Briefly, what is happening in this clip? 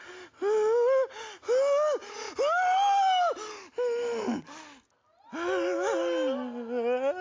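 A man whimpering and gasping in fright.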